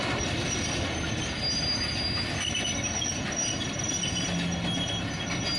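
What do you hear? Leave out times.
Loaded oil tank wagons of a freight train rolling slowly past, their wheels squealing in several high, held tones over a steady rumble, with occasional clicks of wheels over the rail joints.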